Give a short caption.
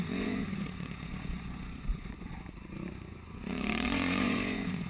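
Kawasaki dirt bike engine revving up and easing off again and again as it is ridden hard along a rough trail, with sharp knocks and clatter from the bike over bumps.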